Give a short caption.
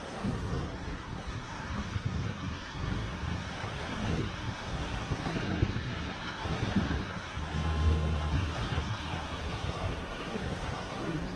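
Water rushing and breaking in the wake of a sailing yacht moving fast through ocean swell.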